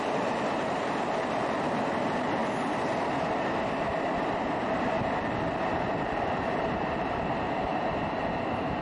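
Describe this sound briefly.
TRA push-pull Tze-Chiang express (E1000 series) running through an underground station without stopping.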